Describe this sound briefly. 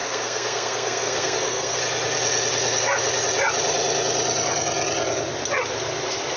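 Narrow-gauge train running past.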